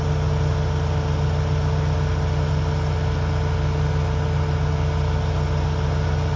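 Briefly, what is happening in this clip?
Vehicle engine idling while stationary in a traffic jam: a steady low hum with a constant tone, unchanging throughout.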